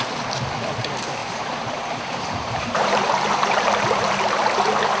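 Shallow creek running over stones, a steady rushing; about three seconds in it becomes louder and splashier.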